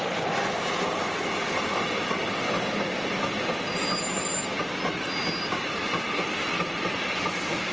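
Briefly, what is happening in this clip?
Freight train of hopper wagons rolling past at a level crossing: a steady, loud rumble of wheels on rail with a clickety-clack over the rail joints.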